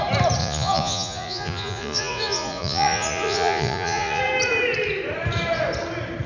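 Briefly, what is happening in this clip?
A basketball being dribbled and bounced on a hardwood court during play, among players' and spectators' shouts and chatter in a large sports hall.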